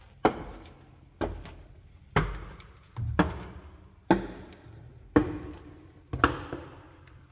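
Slow, heavy footsteps climbing out of a crypt, seven steps about a second apart, each with a short echo.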